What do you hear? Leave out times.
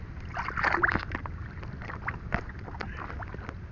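Water lapping and sloshing against the hull of a small wooden boat loaded full with harvested seaweed, over a steady low rumble.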